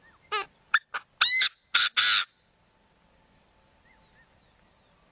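A black francolin calling: one loud, harsh phrase of about six notes lasting about two seconds, starting about half a second in. It opens with a rattling note that falls in pitch, goes on with short clicks and rising squeaky notes, and ends on a rasping note. Faint chirps of small birds come before and after it.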